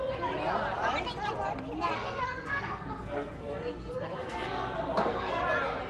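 Many voices of children and adults chattering at once, overlapping so that no single voice stands out.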